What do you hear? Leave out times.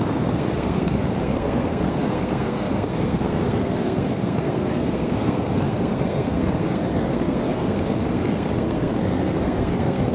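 Single-engine Cessna 172 in level flight, its piston engine and propeller droning steadily, mixed with wind rushing over a camera microphone mounted outside under the wing. The sound holds an even, unchanging level throughout.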